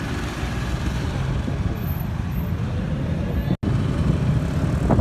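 Street traffic noise: a steady low rumble of passing vehicles. It cuts out for an instant about three and a half seconds in.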